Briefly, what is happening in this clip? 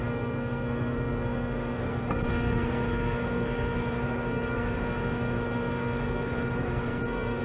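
Electric drive of an automatic retractable bollard running as it lowers.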